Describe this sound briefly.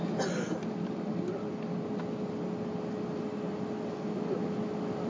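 Steady cabin drone inside an Airbus A321-214 moving on the ground.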